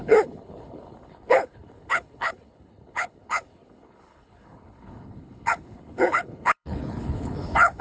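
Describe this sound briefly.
Dogs barking.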